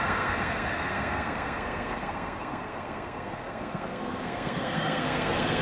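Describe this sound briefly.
Electric trains passing.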